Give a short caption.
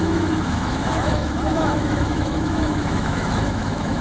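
An off-road 4x4's engine running steadily, with people's voices calling out in the background.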